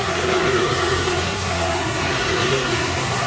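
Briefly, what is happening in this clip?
Kubota DC-70 Plus combine harvester's diesel engine running steadily as the machine drives along on its tracks.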